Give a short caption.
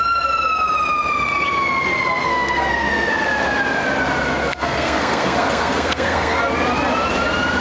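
A siren wailing, its pitch rising and falling a few times.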